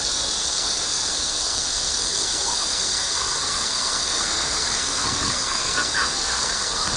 Busan Museum of Modern Art 3